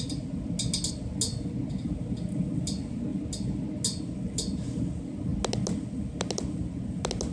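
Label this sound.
fingernails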